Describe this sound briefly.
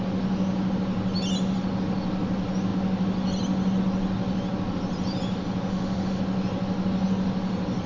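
Stationary Comeng electric multiple unit idling at a platform, its onboard equipment giving a steady low hum.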